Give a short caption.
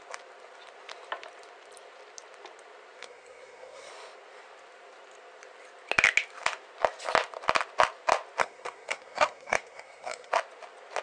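Dry clay bar being bitten and chewed close to the microphone: rapid runs of crisp cracks and crunches in bursts.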